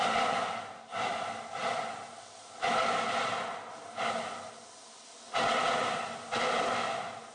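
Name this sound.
steam locomotive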